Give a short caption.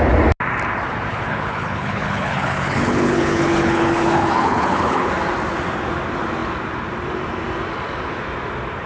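Jet engine noise of a Ryanair Boeing 737 touching down and rolling out.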